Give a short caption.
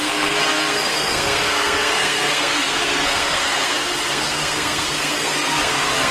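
MikroKopter multirotor drone hovering: its electric motors and propellers whir and whine steadily, the tones wavering slightly as it holds position.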